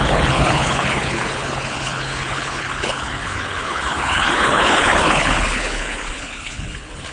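Cars passing on a wet road: a pickup truck's engine hum and tyre noise fading away at the start, then a small car's tyres hissing on the wet asphalt as it approaches, passes about four and a half seconds in, and fades away.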